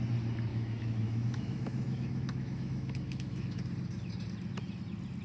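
Pickup truck engine running as it drives past on the street, a steady low hum that slowly fades away. A few faint clicks come through over it.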